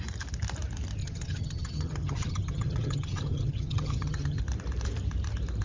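Mud crab being bound with string by hand: a faint, dense run of small irregular clicks and crackles.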